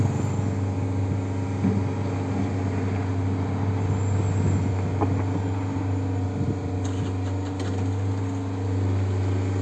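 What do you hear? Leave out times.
Bobcat skid-steer loader's diesel engine running at a steady, even pitch while the loader moves about.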